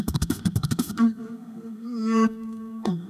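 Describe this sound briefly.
Human beatboxing through a handheld stage microphone: a quick run of clicks and snares, pitched vocal tones.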